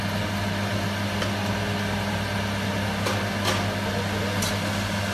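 Steady low mechanical hum of a running kitchen appliance motor, with a few faint ticks.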